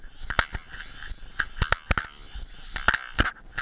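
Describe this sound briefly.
A camera whirled around on a string: air rushing and fluttering over its microphone in pulses, with irregular sharp clicks and knocks from the camera rattling on its string.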